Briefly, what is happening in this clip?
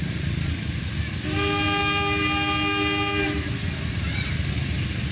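CC201 diesel-electric locomotive approaching with a steady low engine rumble.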